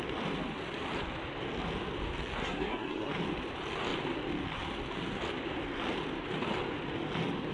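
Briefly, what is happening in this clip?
FR325 inline skate wheels rolling on rough asphalt.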